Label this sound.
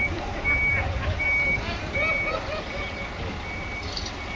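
reversing alarm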